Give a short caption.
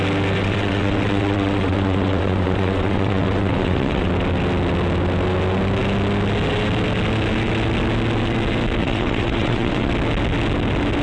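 Snowmobile engine running under way, loud on the microphone.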